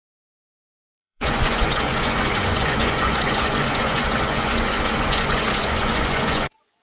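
Pot of mung beans at a rolling boil, the water bubbling and churning steadily. It starts suddenly after about a second and a half of silence and cuts off about six and a half seconds in.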